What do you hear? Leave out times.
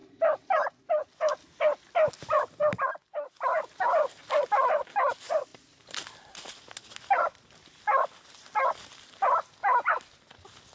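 Two young beagle hounds giving tongue on a rabbit's trail.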